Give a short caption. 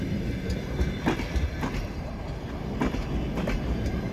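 Passenger coaches of a departing train rolling past.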